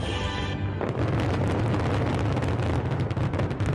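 Fireworks display going off: a sudden loud report about a second in, then a rapid, unbroken barrage of bangs and pops.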